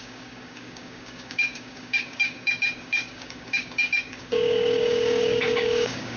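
Mobile phone keypad beeping as a number is dialled, about ten short key tones, then one steady ringing tone as the call goes through.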